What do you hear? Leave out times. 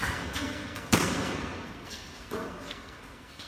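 A basketball thudding several times, about five hits off the portable hoop and the concrete floor.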